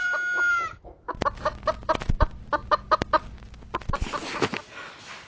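Chicken sounds: a held crow-like call for about a second, then a run of quick clucks, about four a second, that die away near the end.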